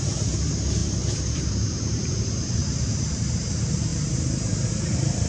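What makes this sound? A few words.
engine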